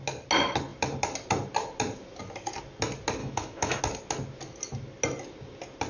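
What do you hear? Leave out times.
Rapid, irregular clicking of a utensil against a bowl as cake batter is mixed.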